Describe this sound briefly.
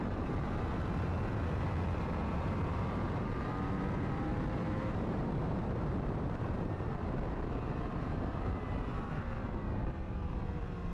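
2021 Yamaha R1's crossplane inline-four with a full Akrapovic Evolution exhaust, heard onboard at speed under heavy wind rush.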